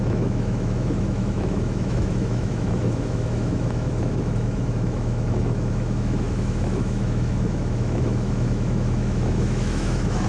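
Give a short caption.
Motorcycle engine running steadily while riding, with wind buffeting the microphone.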